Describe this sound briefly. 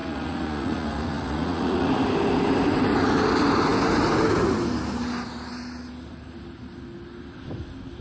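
Fire engine passing close on a wet road.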